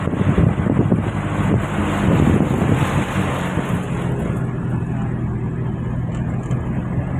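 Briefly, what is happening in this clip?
Engine and road noise of a large vehicle, heard from inside its cab while it drives.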